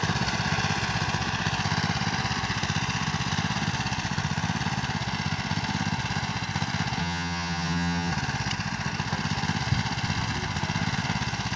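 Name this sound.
power tiller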